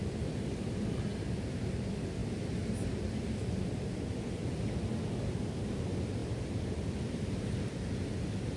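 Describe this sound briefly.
Steady, low rushing outdoor noise at an even level, with no distinct events.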